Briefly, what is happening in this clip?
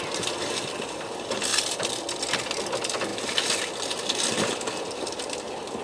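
Traxxas TRX-4 Defender RC crawler's electric motor and geared drivetrain whirring at crawling speed, with tyres crunching and small stones clicking and clattering under it as it picks its way over loose rock.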